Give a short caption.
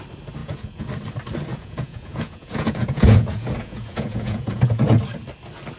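Irregular footsteps crunching on snow-covered ice.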